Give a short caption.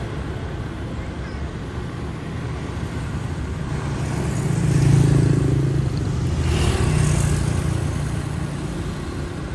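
Steady city street traffic: motor scooters and cars drive past one after another, their engines and tyres swelling and fading with each pass.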